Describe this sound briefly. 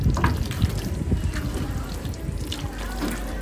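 Spatula stirring thick, creamy macaroni and raw egg in a nonstick pan: irregular wet stirring and scraping with a few sharp clicks.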